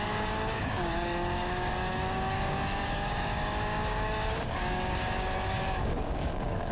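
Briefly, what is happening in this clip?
A car engine pulling at full throttle during a roll race, its pitch climbing through the gears with a short dip at each upshift. It settles to a lower, steady note while cruising.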